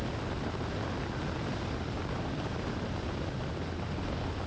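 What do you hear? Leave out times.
Harley-Davidson XL1200R Sportster's air-cooled V-twin engine running steadily under way, with wind rushing over the microphone.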